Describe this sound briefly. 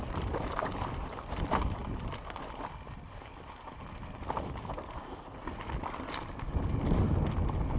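Mountain bike descending a rough dirt and rock trail at speed: tyres grinding over dirt and stones while the bike rattles and clicks constantly over the bumps.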